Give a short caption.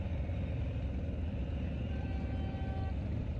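Motorcycle engines running at low speed in slow street traffic.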